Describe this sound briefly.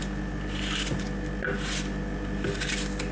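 Knife cutting an apple by hand, pieces dropping into a plastic blender jar: a string of irregular crisp cuts and knocks.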